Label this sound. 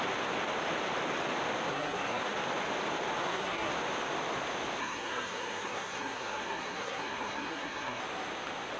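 river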